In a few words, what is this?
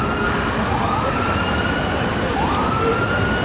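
siren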